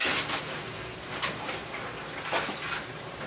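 A plastic bucket knocking lightly against a top-loading washing machine a few times as it is tipped into the drum, over a faint steady trickle of water.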